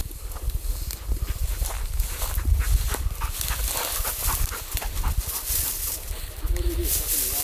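Walking through tall dry grass: footsteps and stems rustling and snapping, over a low rumble of wind on the microphone, with a dog panting close by.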